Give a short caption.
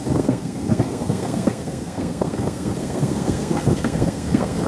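Steam-hauled passenger coach running along the track, a steady low rumble with wheels clicking and knocking irregularly over rail joints and pointwork.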